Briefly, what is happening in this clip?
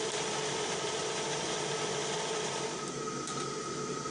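Stuart 7A model steam plant in steam: a steady hiss with a constant hum from the running engine and boiler.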